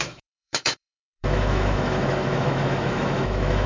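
A few sharp clicks as the countertop oven's timer dial is turned, then the oven starts up with a steady electric hum.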